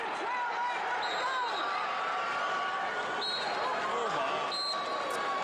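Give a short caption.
Arena crowd of many voices shouting and calling over each other during a heavyweight wrestling bout.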